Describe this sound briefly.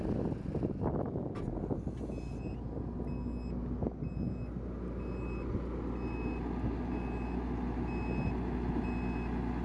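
Bucket truck engine and hydraulics running steadily while the outriggers are worked.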